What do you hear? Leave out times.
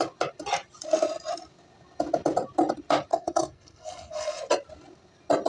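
Large tailor's shears cutting through cloth: crisp metal snips in several quick runs, with brief pauses between them.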